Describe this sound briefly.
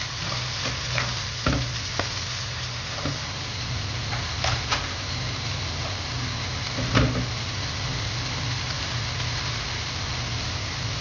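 Sliced onions sizzling steadily in plenty of hot oil in a pan, being fried toward golden brown and stirred with a silicone spatula, with a few sharp clicks of the spatula against the pan.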